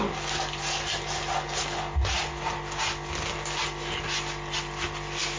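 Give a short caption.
Kitchen knife sawing through a folded stack of thin pastry sheets interleaved with paper, giving faint scraping and rustling.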